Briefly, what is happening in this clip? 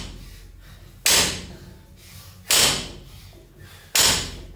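Loaded barbell with rubber bumper plates hitting a wooden lifting platform on each deadlift rep.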